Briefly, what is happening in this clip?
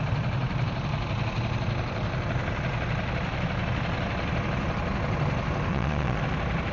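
Strong wind in a snowstorm, rumbling on the phone's microphone, over a steady noise of road traffic.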